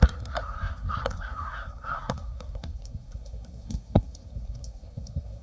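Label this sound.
crow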